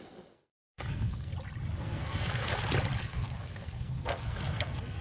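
Sea water splashing and lapping over a steady low rumble, cutting in suddenly about a second in after a brief silence.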